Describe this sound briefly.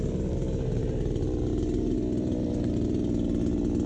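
Petrol chainsaw running steadily.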